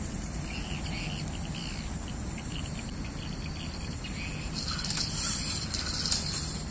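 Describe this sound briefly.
A steady, high-pitched chorus of insects chirring.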